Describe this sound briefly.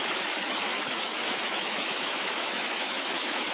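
Small creek rushing and splashing over rocks in little cascades.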